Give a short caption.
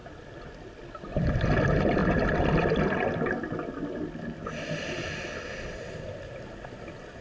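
A scuba diver breathing through a regulator underwater.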